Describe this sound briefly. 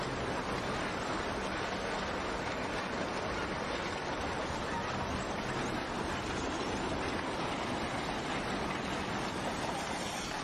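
Tsunami flood water surging through a wrecked town and carrying the debris of wooden houses: a loud, steady rushing noise that goes on without a break.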